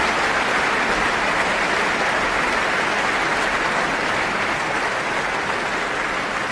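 Concert audience applauding after a performance: a dense, steady clatter of many hands clapping, easing off slightly near the end.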